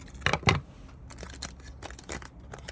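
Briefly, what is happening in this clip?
A foil Pokémon booster-pack wrapper crinkling and tearing open by hand, in a quick run of crackles and ticks.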